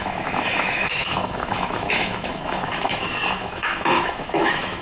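Metal spoon clinking and scraping against metal pans as ghee-roasted grated coconut is scraped off a small pan into a pot of thickened milk, then stirred in. There are a few sharp clinks, the clearest about a second in and around four seconds in.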